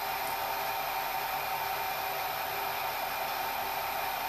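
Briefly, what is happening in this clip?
Milling machine spindle running steadily, driving a gear cutter.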